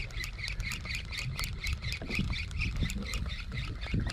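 Spinning reel being cranked fast while jigging, giving a rhythmic squeak about six times a second, over a low rumble.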